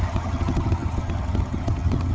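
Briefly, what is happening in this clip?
Rumble and rattle of a bicycle-mounted action camera riding over a brick-paved street, with wind on the microphone.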